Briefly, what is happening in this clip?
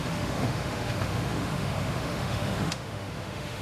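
Steady, loud kitchen noise: a low mechanical hum with hiss, broken now and then by sharp clinks of a metal ladle against the pan and plate.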